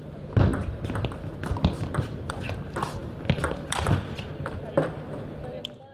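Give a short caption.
Table tennis ball clicking off the rackets and bouncing on the table during a rally, a quick irregular series of sharp knocks.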